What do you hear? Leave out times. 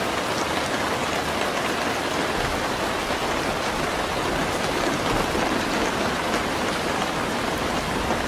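Steady rain falling, an even hiss of many drops.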